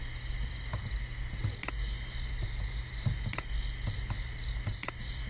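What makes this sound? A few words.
mouse click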